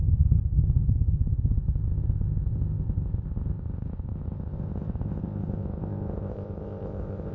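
2016 Kawasaki Ninja 650 parallel-twin engine through an Arrow aftermarket exhaust, running at low revs at first, then accelerating with its pitch climbing steadily from about halfway.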